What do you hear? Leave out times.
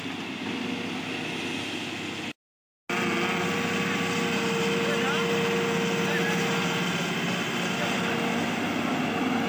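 Tata Hitachi crawler excavator's diesel engine running steadily under load while it digs.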